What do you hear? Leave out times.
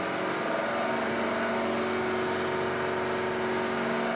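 Mazda 6 2.2-litre diesel engine idling steadily.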